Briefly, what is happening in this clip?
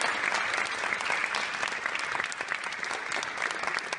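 Audience applauding: dense, even clapping from a hall full of people.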